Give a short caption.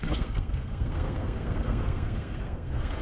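Mountain bike riding fast down a dirt bike-park trail: tyres rolling on dirt, the bike and chain rattling over the bumps, with wind rumbling on the microphone. The noise drops away briefly a few times.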